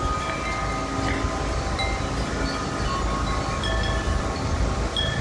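Metal tube wind chimes ringing in the wind, several tones struck at scattered moments, each ringing on for a second or more and overlapping the next.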